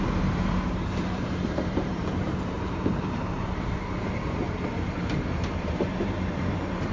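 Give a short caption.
Steady mechanical drone and rumble of aircraft and ground equipment on an airport apron, with a steady hum and a few sharp clicks of footsteps on an aluminium airstair.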